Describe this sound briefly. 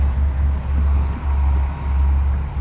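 Heavy diesel earthmoving machinery running, a deep rumble that pulses unevenly.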